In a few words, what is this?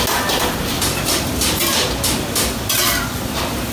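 spatula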